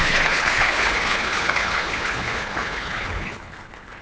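Applause from an audience in a large hall, many people clapping at once, steadily dying away and fading out near the end.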